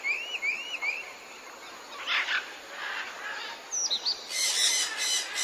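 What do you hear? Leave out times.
Several wild birds calling over a steady faint background hiss.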